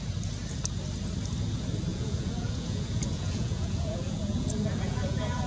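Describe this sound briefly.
A steady low rumble with faint human voices in the background and a few light clicks.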